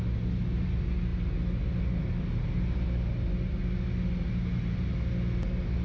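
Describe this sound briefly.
A ferry's engine drones steadily as heard from aboard, a deep low hum.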